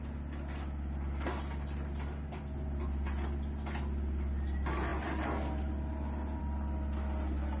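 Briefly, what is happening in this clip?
A small tracked excavator's diesel engine runs steadily under load as it digs and lifts brick rubble. Now and then chunks of rubble knock and clatter.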